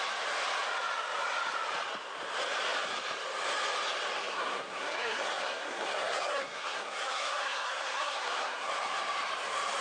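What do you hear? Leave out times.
Steam-hauled special train running through the station.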